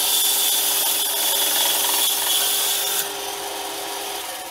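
Bandsaw blade cutting through a dry carob (algarrobo) log: a steady hiss of the blade in the wood over the faint hum of the saw. The hiss drops about three seconds in as the cut finishes.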